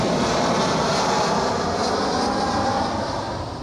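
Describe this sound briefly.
Boeing 777-300ER's twin GE90-115B turbofans at takeoff thrust during the takeoff roll.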